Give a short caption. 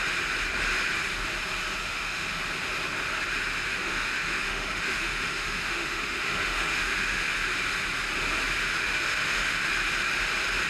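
Steady wind rush and road noise on a motorcycle-mounted camera at cruising speed, with the Indian motorcycle's engine droning underneath.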